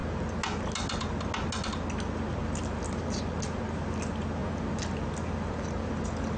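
Chopsticks and utensils clicking against dishes and food containers while eating: a cluster of sharp clicks in the first two seconds, then fainter scattered ticks, over a steady low hum.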